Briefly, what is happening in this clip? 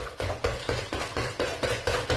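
Thick frying batter beaten by hand in a plastic bowl.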